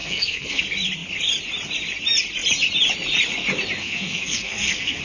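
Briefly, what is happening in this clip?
A large flock of young chicks cheeping all together: a dense, continuous chorus of short, high peeps.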